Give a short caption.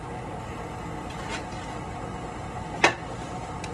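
A steady mechanical hum runs throughout.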